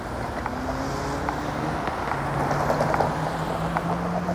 Trams, cars, traffic light clicks
Junction where traffic slaps over the tram rails, trams roar past and traffic lights click in their daily rhythm.